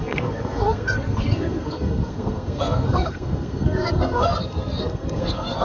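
A flock of Canada geese honking: many short calls, scattered and overlapping, over a low background rumble.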